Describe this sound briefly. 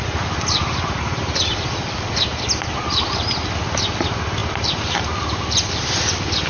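Small birds chirping in short, scattered calls over a steady low hum.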